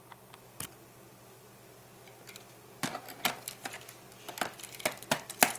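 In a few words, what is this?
screwdriver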